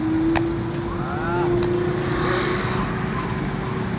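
Busy beach soundscape with quad bikes riding about on the sand: a steady low drone runs throughout over an even rush of surf and wind. Faint voices of people nearby come and go, with a brief call about a second in.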